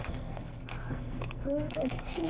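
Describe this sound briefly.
A plastic gum bag being handled and opened: crinkling and scattered light clicks.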